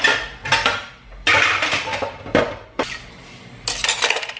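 Dishes and kitchen utensils clattering in a stainless-steel sink during dishwashing: a series of sharp clinks and knocks with short gaps between them.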